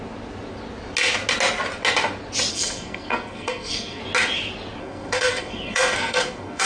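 A metal spoon clinking and scraping against a plate as it pushes vegetable ribbons off it: an irregular run of sharp clinks and short scrapes, starting about a second in.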